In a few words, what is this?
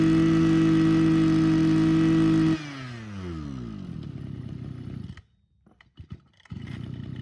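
brush cutter engine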